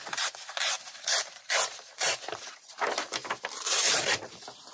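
Patterned craft paper torn by hand in a series of short rasping rips, with paper rustling between them and one longer tear near the end.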